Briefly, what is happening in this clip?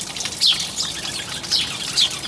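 House sparrows chirping continuously, a rapid scatter of short high chirps.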